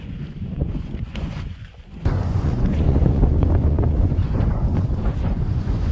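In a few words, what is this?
wind noise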